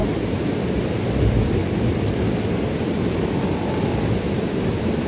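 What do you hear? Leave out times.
Steady rushing noise of a nearby mountain river.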